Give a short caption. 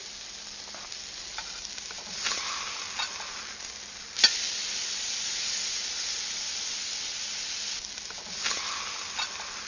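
Beef steak sizzling steadily in a cast iron pan over wood embers.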